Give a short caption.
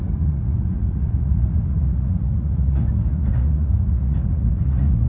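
Freight train of covered grain hopper cars rolling past close by: a steady low rumble of steel wheels on the rails, with a few faint clicks over it.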